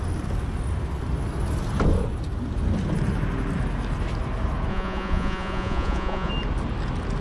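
The driver's door of a Nissan Note is shut with one solid thud about one and a half seconds in, over a steady low background rumble.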